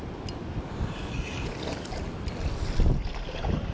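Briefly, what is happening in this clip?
Wind rumbling on the microphone over lapping sea water.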